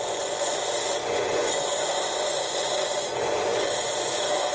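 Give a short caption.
Homemade electric wood lathe running while a narrow chisel cuts grooves into the spinning wooden blank: a steady scraping of the tool on the wood over the motor's hum.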